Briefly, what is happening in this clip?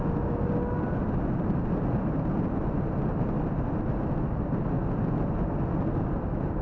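1967 Chevrolet Camaro's engine running steadily at cruising speed along with tyre and road noise, heard from inside the car.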